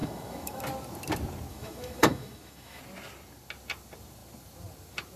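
Hand tools working on engine bolts: a ratchet and socket clicking and knocking against metal, with one sharp metallic click about two seconds in, then a few scattered light ticks.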